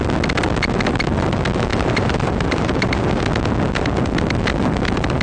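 Wind rushing over the microphone of a camera on a moving motorcycle, with the motorcycle's engine running underneath and a rapid, uneven clicking through it.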